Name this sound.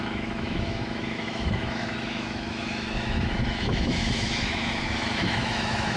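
model airplane engine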